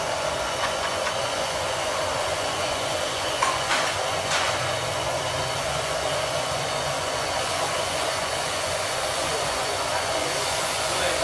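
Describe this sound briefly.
Gas burner running steadily under a pan of clams boiling in broth, with a steady hiss and bubbling. A few brief clicks are heard now and then.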